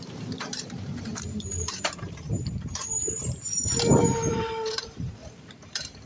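Garbage truck engine running down the street, mixed with knocks and clicks from the camera being carried at a walk. About three and a half seconds in, a short steady tone sounds for about a second, the loudest moment.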